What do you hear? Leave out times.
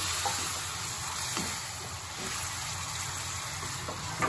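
Water poured into a hot metal kadai of frying noodles and vegetables sizzles loudly.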